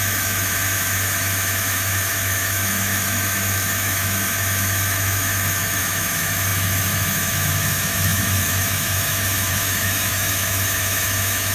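Steady hum with a high whine from a small electric motor running at constant speed.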